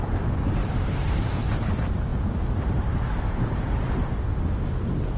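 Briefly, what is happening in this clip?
Steady low rumble of a car driving along a road: tyre and road noise mixed with wind buffeting the microphone.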